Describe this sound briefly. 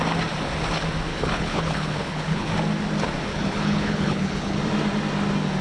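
Boats running at speed: steady rushing of hull spray and water with wind on the microphone.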